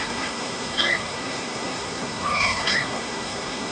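Young kittens mewing: short high-pitched mews, one about a second in and two or three more close together near the end.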